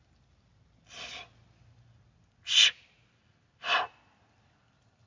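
A man's short, forceful breaths of exertion during a heavy one-arm kettlebell press: three quick breathy blasts a second or so apart, the second the loudest.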